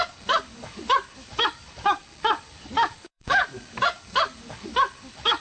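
An animal calling in a quick series of short calls, about two a second, each rising and falling in pitch, with a brief break about three seconds in.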